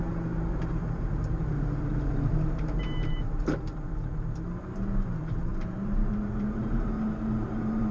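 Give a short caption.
JCB Fastrac 4220 tractor's six-cylinder diesel engine working under load while plowing snow.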